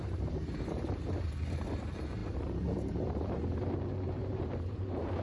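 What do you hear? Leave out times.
Engine of an off-road side-by-side running steadily as it drives over a rough dirt trail, with wind on the microphone and occasional knocks and rattles from bumps.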